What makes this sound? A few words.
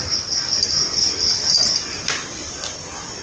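insect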